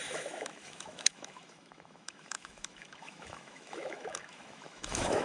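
Creek water sloshing around a wading angler, with a sharp tick about a second in and several light ticks from the baitcasting reel as a lure is cast and retrieved. A louder rush of noise comes in about five seconds in.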